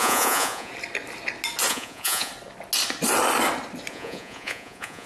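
A person slurping oil-splashed noodles (youpo mian) off chopsticks in two loud noisy rushes, one at the start and another about three seconds later. Between them come chewing and small sharp clicks of chopsticks against the bowl.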